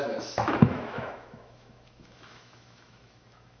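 A brief voice sound, then a single loud knock about a second in that dies away within half a second: a person moving about and knocking something against wood.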